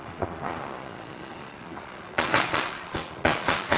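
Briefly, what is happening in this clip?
Firecrackers bursting.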